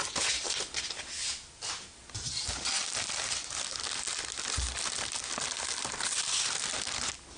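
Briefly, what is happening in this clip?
Paper documents and plastic wrapping being handled and leafed through in a packed cardboard box: irregular rustling and crinkling with a few sharp clicks and taps.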